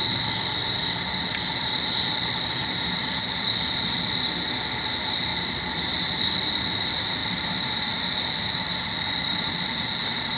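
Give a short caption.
Evening insect chorus: crickets trilling steadily.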